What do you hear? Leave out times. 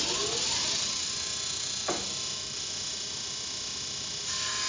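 Pedestal disc sander running.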